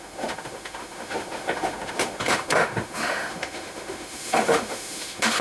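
A large kitchen knife cutting into a pumpkin, with scattered knocks and scrapes of the blade and pumpkin against the cutting board; the loudest knock comes a little under three seconds in.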